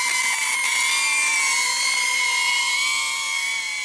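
DJI Avata FPV drone hovering on four-blade Master Airscrew propellers: a steady, whiny, high-pitched propeller drone whose pitch wavers slightly, a little softer near the end.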